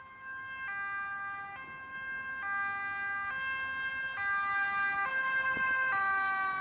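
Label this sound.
siren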